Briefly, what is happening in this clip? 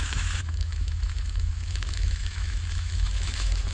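Field rat meat sizzling on a wire grill over a charcoal pit, with scattered crackles and pops.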